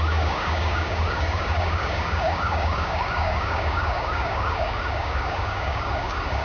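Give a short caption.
Siemens Desiro VT642 diesel multiple unit running slowly.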